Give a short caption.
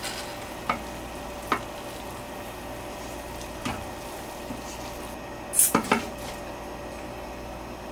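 A metal utensil clinking and scraping against the Instant Pot's stainless steel inner pot.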